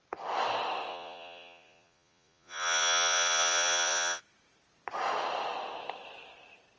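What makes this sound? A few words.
breathing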